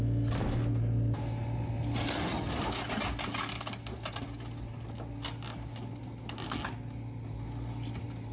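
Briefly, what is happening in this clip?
John Deere compact excavator's diesel engine running steadily under sharp cracks and crashes of wood, block and sheet metal as a building is torn apart.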